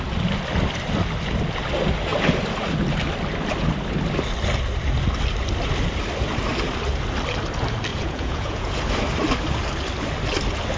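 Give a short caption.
Wind buffeting the microphone over small sea waves sloshing against concrete tetrapod blocks, a steady rumbling rush.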